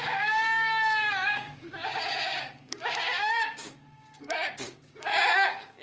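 A man's voice imitating the bleating of a young goat: about five wavering bleats, the first held for more than a second and the later ones shorter.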